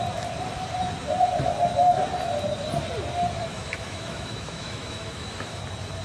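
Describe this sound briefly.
Low cooing animal calls in two bouts.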